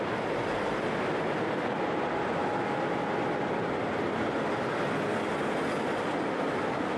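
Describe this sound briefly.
Loud, steady noise of a steel roller coaster running on its track in a large indoor amusement park hall, with no clear rhythm.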